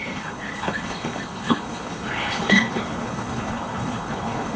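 Glass beer bottles clinking and knocking in a plastic cooler box as it is opened and rummaged through: a few separate clinks, the sharpest, with a short glassy ring, a little under three seconds in.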